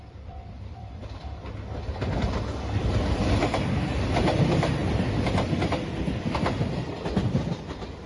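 Level crossing bell dinging in an even pulse, soon covered by a three-car JR Shikoku 2700 series diesel limited express passing close at speed, its wheels clicking over the rail joints. The train is loudest about halfway through and fades near the end.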